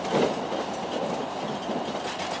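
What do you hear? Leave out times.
Limited express Sonic electric train running, heard from inside the passenger cabin: a steady rumble of wheels on rail, with several clusters of clatter as the wheels cross track joints.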